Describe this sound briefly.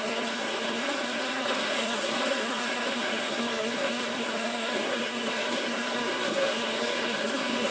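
A 10-inch benchtop band saw running with no wood in the blade: a steady motor hum and blade whir.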